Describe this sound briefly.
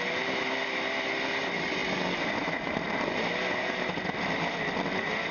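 A USMTS dirt-track modified's V8 engine, heard from inside the cockpit, running hard. Its pitch rises and falls again and again as the throttle opens on the straights and lifts for the corners.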